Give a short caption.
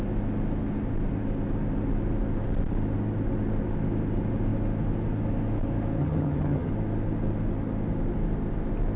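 Car driving on a road, heard from inside the cabin: a steady engine hum with tyre and road noise, the engine note changing pitch a few times as the car's speed changes.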